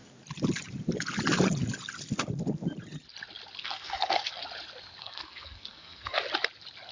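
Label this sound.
water splashing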